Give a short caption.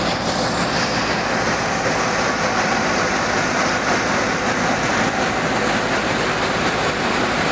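87-model Fiat diesel tractor running steadily under load, driving a guar thresher, mixed with the thresher's own steady churning as stalks are fed in.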